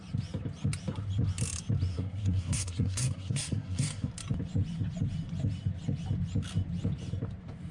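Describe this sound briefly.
Hand socket ratchet clicking in short runs while the thermostat-housing bolts are undone on a Yanmar 2GM marine diesel, with scattered metal clicks and clinks of the tool against the engine.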